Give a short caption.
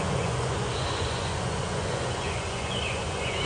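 Outdoor ambience.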